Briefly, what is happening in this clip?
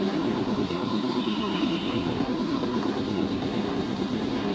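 Stationary Nankai electric train at a platform, its underfloor equipment running with a steady hum.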